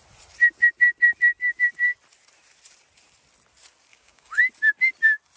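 A shepherd whistling to call a flock of ewes in: a run of eight quick, even notes at one pitch, about five a second, then after a pause a rising whistle followed by three short notes.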